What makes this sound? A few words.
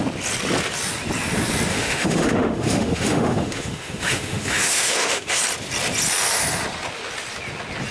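RC car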